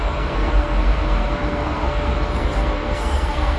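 Steady background noise: a low rumble with an even hiss and a faint steady hum, unchanging throughout.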